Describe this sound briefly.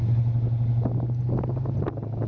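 Ford Mustang convertible driving with the top down.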